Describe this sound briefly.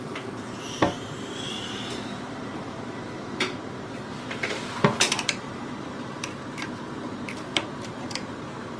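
Screwdriver turning the hinge bolt of a loose toilet seat.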